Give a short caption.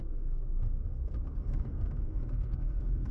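Toyota Tacoma pickup driven slowly over a rutted dirt forest track, heard from inside the cab: a steady low rumble of engine and tyres, with knocks and creaks from the truck as it rides over bumps.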